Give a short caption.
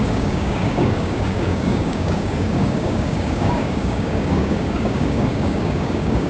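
Train ride behind Shay geared steam locomotive No. 11, heard from aboard: the locomotive working as it pulls the train away from the depot, mixed with the steady noise of the cars rolling on the rails.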